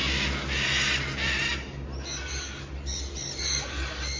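Large parrots squawking: three loud, harsh calls in quick succession in the first two seconds, followed by higher, shorter chirps. A steady low hum runs underneath.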